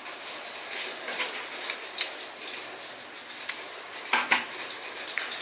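Small scissors snipping the tag end of a fishing line knot: a few short, sharp clicks of the blades, the loudest a quick pair about four seconds in, over faint rustling of the line being handled.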